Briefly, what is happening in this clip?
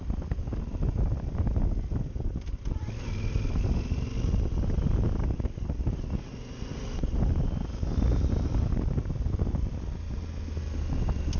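Yamaha Super Ténéré's parallel-twin engine running under way on a rough dirt road.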